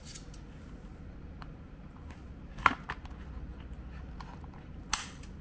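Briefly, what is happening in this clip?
Scissors cutting into the cardboard backing of a toy blister pack: a few sharp snips and crunches.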